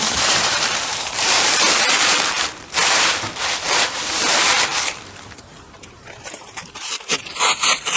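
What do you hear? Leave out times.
A honeybee buzzing briefly, its hum wavering in pitch.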